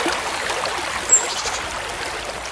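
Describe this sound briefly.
Stream water flowing and trickling steadily.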